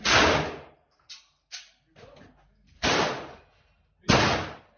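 Four shots from a Glock 19 9 mm pistol fired in slow then quickening succession, each a sharp crack with a short echoing tail. Two fainter sharp clicks fall between the first and second shots.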